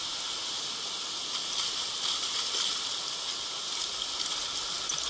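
Steady hiss of flowing river water, with a few light splashes between about two and three seconds in.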